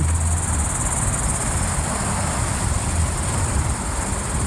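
Steady high-pitched chorus of insects, crickets or similar, droning without a break, over a low rumble.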